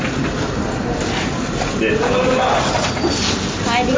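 Indistinct voices over a steady low background, clearest in the second half.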